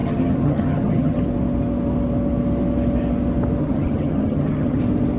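Interior of a Euro 3 Dennis Dart single-decker bus heard from the rear: the engine running steadily with a constant hum, and the cooling fan hoovering nonstop because of the heat.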